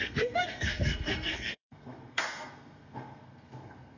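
Laughter and a spoken word that cut off abruptly. Then a sharp metallic scrape as a tool is forced into a tin can's lid, followed by a few fainter scrapes.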